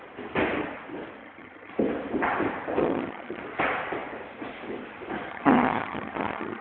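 Gloved punches and kicks landing during kickboxing sparring: about five sharp thuds and slaps at irregular intervals, the loudest about three quarters of the way through, with scuffing footwork on a wooden floor between them.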